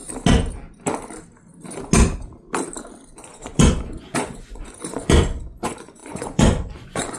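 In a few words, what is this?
dog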